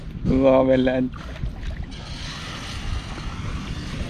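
A man's voice holds one drawn-out syllable for under a second near the start. Under it runs a low wind rumble on the microphone, then a steady hiss from about halfway on.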